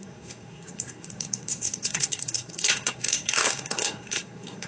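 Packaging being wrestled open by hand: a run of irregular sharp clicks and crinkly rustles, busiest and loudest about three to four seconds in.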